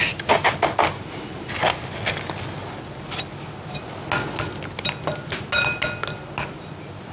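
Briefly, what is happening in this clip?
Light clinks, taps and scrapes of hands and utensils against a glass mixing bowl and dishes as thin slices of meat are dipped in egg and pressed into breadcrumbs.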